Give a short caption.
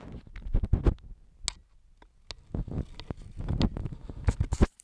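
Close handling noise.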